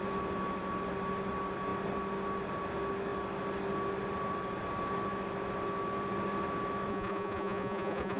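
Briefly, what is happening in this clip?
Interior of a 213 series electric motor car running at a steady speed: a steady hum from the traction motors and gearing, holding one pitch, over the continuous rumble of wheels on rail.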